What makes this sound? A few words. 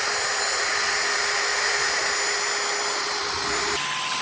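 drill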